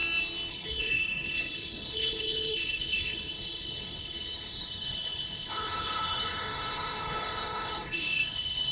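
Several vehicle horns in street traffic sounding in long, overlapping held blasts, the pitches shifting as one horn stops and another starts, over a steady hiss of rain.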